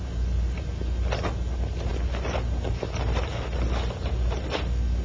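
Pages of a small Bible being turned and leafed through: a few short papery rustles between about one and a half and five seconds in, over a steady low hum.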